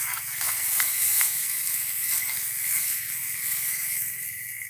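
Steady night-time chorus of insects, a continuous high hiss with a steady high-pitched drone running through it, and faint brief rustles of rice plants and grass being pushed through in the first second or so.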